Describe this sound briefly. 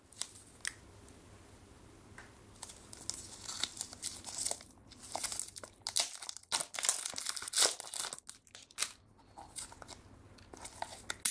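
Clear slime being pressed, squeezed and stretched by hand, giving irregular sticky crackles and pops.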